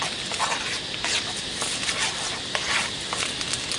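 Scrambled eggs with onion sizzling in a frying pan over a campfire, with irregular short scrapes and clicks as a utensil stirs them against the pan.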